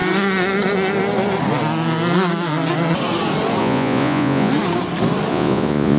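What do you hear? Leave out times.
Several motocross dirt-bike engines revving hard on a race track. Their pitch climbs and drops again and again as the riders open and shut the throttle and shift gears, with more than one bike heard at once at times.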